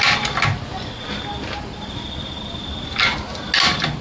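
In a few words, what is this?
hand tools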